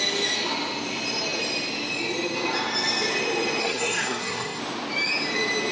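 Seven Stars in Kyushu 77-series passenger cars rolling slowly past, their wheels squealing on the rails: several high squealing tones that come and go and waver in pitch over a steady rumble.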